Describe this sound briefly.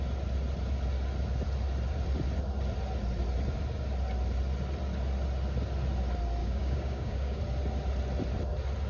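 Bulldozer's diesel engine running steadily, its sound mostly deep and low.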